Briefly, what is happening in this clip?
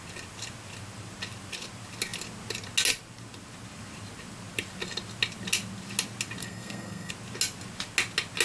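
Small irregular metallic clicks and scrapes of a lock pick working the pin stack of a six-pin challenge lock under a top-of-keyway tension bar, with a few sharper clicks standing out. A faint steady hum lies underneath.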